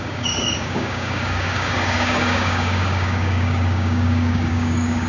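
Steam-hauled passenger coaches rolling slowly into the station past the platform, with a steady low hum and rolling noise growing louder as the rear coach comes by. A brief high beep sounds about half a second in.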